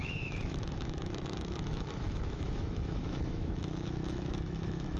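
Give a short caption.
Motorcycle engine running steadily under way, with heavy wind rush on the microphone and the hum of surrounding traffic.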